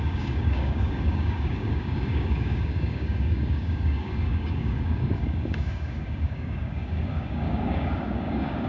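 Loaded iron ore freight wagons rolling past on the rails: a steady low rumble of wheels on track, with faint steady high ringing tones above it.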